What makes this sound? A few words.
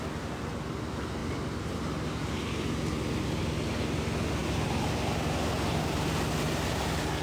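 ocean surf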